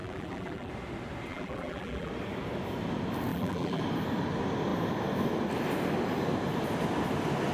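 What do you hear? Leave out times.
New York City subway train pulling into an underground station.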